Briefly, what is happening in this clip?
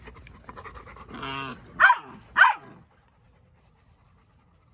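Dogs barking in short bursts, often two or three in quick succession, with panting between.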